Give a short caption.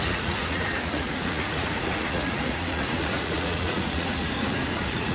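Freight train of CSX coal hopper cars rolling past, a steady rumble and clatter of steel wheels on rail, with thin high wheel squeal coming and going.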